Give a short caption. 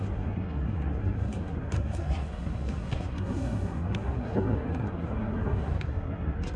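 Steady low outdoor rumble, with scattered light clicks and taps as a plastic bait-loading tube and mesh bait wrap are handled.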